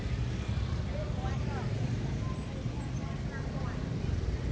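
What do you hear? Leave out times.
Street market ambience.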